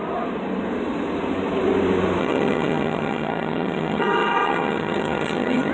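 A car horn honks once, briefly, about four seconds in, over steady city street traffic noise.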